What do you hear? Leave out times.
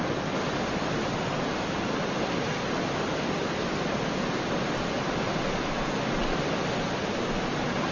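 River water rushing steadily, an even noise with no break.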